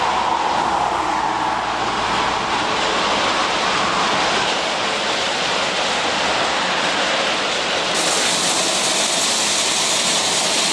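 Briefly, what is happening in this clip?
Ballast hopper wagons rolling slowly past while discharging crushed-stone ballast onto the new track.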